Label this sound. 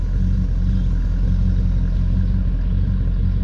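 car engine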